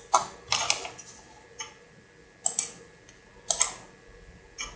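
A handful of faint, sharp computer mouse clicks, roughly one a second, over quiet room tone.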